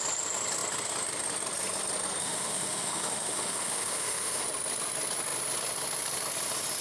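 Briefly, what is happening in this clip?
English Electric Class 40 diesel locomotive pulling away under power.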